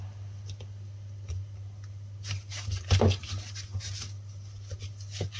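Light handling noises as a stripped battery pack of 18650 lithium-ion cells and multimeter test probes are moved and the probe tips are set against a cell's terminals: scattered small clicks and rustles, with one louder knock about two and a half seconds in. A low steady hum runs underneath.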